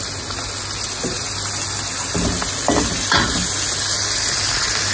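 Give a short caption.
Beef liver with onion and ginger frying in oil in a wok, sizzling steadily, while a metal spatula scrapes and knocks against the wok at irregular moments as the pieces are stirred and turned.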